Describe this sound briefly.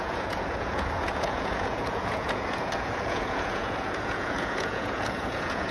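Model electric train running on its track.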